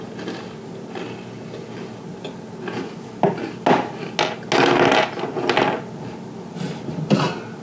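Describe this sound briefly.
Scattered clinks and knocks of dishes and utensils being handled in a kitchen.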